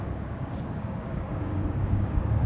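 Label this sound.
traffic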